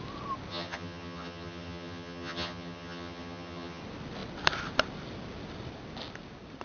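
Horse grazing close by: grass being torn and chewed, heard as a few short, sharp crunches, the two loudest close together about two-thirds of the way in, over a steady hiss. The sound fades toward the end.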